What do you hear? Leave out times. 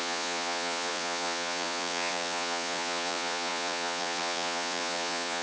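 Steady, even hiss, like rushing water or rain.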